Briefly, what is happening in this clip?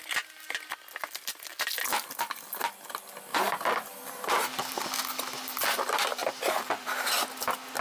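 Clear packing tape being peeled off the cured epoxy-filled corners of a wooden box, a dense irregular crackling and ripping.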